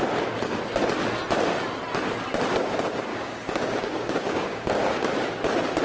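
Fireworks going off in quick succession: a continuous crackle of many small bangs and pops with no pause.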